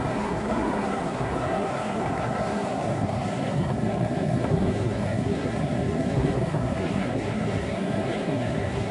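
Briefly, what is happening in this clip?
Outboard motor of a chaldonka, a long wooden river boat, running steadily at cruising speed, with wind buffeting the microphone.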